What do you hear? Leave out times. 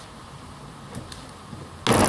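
Paper bags rustling and ticking as a stack is handled and lined up in a hole punch.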